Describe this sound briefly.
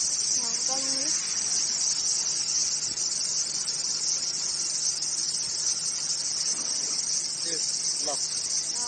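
Steady, high-pitched insect chorus.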